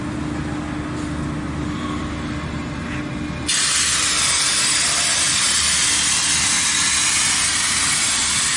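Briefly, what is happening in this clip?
Toy stuffing machine running: a steady machine hum.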